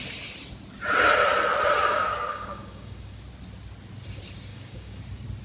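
A woman breathing deeply: a soft inhale through the nose at the start, then a longer, louder exhale through the mouth from about a second in. A fainter breath follows near the end.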